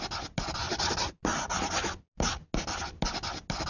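Chalk writing on a chalkboard: a run of about seven scratching strokes, each starting with a sharp tap, with brief pauses between them.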